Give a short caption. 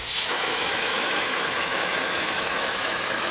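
Compressed air hissing steadily through a wallboard hopper spray gun as it sprays thin acoustic ceiling texture.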